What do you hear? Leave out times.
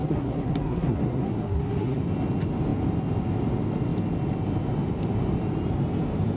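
Steady cabin noise of a jet airliner descending toward landing: a constant drone of engines and rushing air heard from a window seat, with faint high whistling tones that come and go.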